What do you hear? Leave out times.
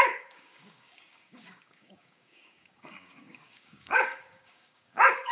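Dogs barking at play: about nine sharp barks, mostly in bunches of two or three.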